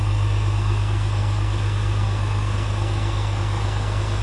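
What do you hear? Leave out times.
Armored recovery vehicle's engine running steadily with a deep, even hum while it works its crane boom.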